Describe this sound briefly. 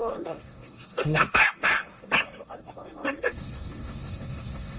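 Boarded dogs barking and whining in kennels.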